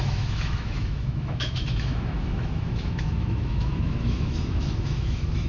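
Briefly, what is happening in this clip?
Steady low rumble of passing road traffic.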